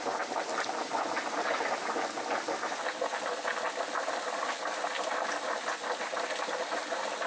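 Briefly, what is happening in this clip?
Food sizzling as it fries in a pan.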